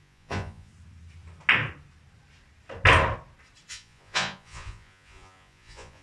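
Snooker balls on a pool table. The cue tip strikes the cue ball, then about a second later the cue ball clacks into a red. The loudest, deepest knock comes around three seconds in as the red drops into a pocket, followed by a few lighter knocks.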